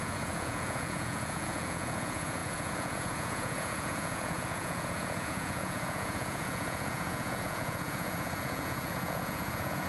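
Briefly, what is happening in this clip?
Eurocopter EC-145 helicopter's twin turboshaft engines running on the ground with the main and tail rotors turning: a steady rotor and engine rush with a thin high turbine whine that creeps slightly upward in pitch.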